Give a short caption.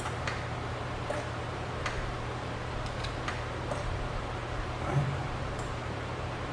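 Steady low hum and hiss of a desk recording setup, with scattered sharp clicks from a computer mouse and keyboard, about seven in the stretch.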